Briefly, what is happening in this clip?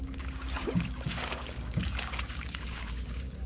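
A boat motor hums steadily.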